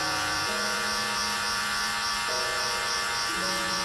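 Gamma+ Rebel hair clipper running with a steady buzzing hum as its open-lever blade cuts a guideline into the hair at the sideburn.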